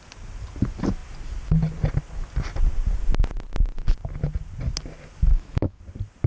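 Irregular low thumps and rumbles with scattered sharp clicks on the camera's microphone, the kind of noise that wind buffeting and handling make. The sharpest knocks come in the middle and near the end.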